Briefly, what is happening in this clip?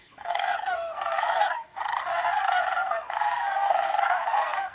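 A large flock of migrating sandhill cranes calling in flight overhead.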